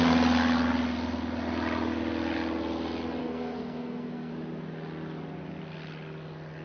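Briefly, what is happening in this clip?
Pitts S-1S aerobatic biplane's piston engine and propeller making two flypasts: the engine note swells.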